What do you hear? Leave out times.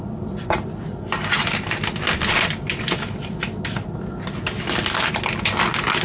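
Plastic zip-top freezer bags crinkling and rustling as hands handle them and press the zipper seals shut, with many small crackles and clicks.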